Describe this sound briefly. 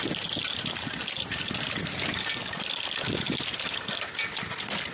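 Bicycle ridden over a rough dirt track.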